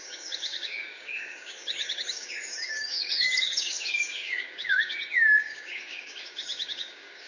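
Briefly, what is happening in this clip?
A busy chorus of many birds chirping and singing, with quick rising and falling whistled notes overlapping without a break.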